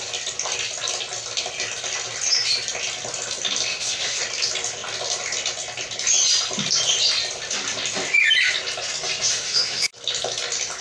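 Black-capped lory giving a few short squeaky calls, the loudest about eight seconds in, over a steady hiss.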